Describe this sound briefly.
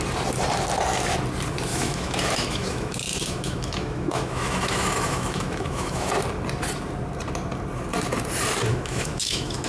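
Hands handling and turning a cardboard parcel wrapped in plastic packing tape: irregular rustling and scraping of cardboard and tape.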